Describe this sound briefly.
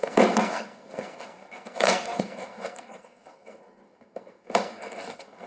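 A taped cardboard box being handled and its lid pulled open: several short scraping and rustling noises.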